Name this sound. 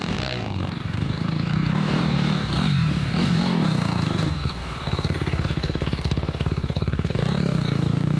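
dirt bike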